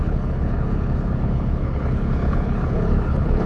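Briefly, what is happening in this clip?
Honda CRF250 Rally's single-cylinder engine running steadily while being ridden along a dirt trail.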